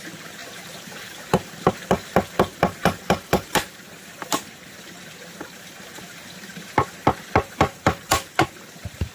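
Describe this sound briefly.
Hand saw cutting across a green bamboo pole in quick back-and-forth strokes: a short run.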